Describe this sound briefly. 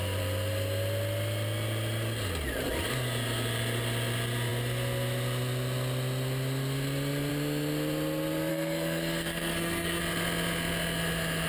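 Motorcycle engine running on the move, its note rising and falling with the throttle through the bends, over steady wind noise.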